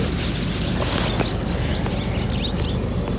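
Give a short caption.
Outdoor lawn ambience: faint bird calls over a steady low hum.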